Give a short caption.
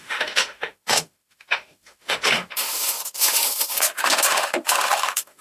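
A run of clinks, taps and scrapes of glassware and utensils as an iced coffee is put together, broken by brief silences. A few longer steady noisy stretches stand among them.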